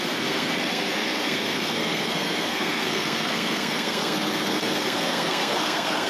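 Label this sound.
ambient noise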